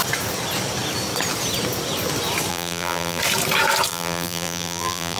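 Live spiny lobsters being handled into a large metal pot of water: scattered clicks and light knocks, busiest a little past the middle, with a few faint short chirps in the background.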